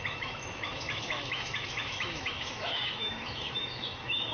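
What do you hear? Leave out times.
Many small birds chirping and twittering in quick, overlapping calls, with faint crowd voices underneath.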